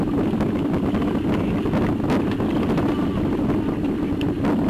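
Loud, continuous rumbling and rattling with frequent sharp knocks: a camera jolting over cobblestones, with wind buffeting the microphone.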